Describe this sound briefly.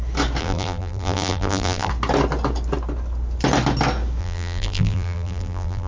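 Thin plastic packaging crinkling and rustling as a roll of washi tape is worked out of its plastic sleeve.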